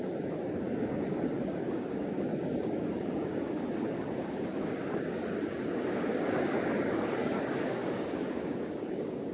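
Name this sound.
ocean surf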